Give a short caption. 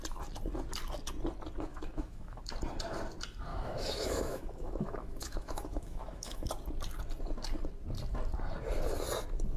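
Close-miked wet chewing and mouth smacking of stir-fried noodles in meat sauce, a steady run of small clicks.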